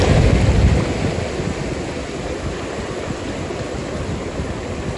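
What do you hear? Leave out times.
Ocean surf: a steady rush of breaking waves that swells and fades.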